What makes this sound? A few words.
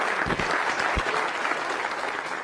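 applause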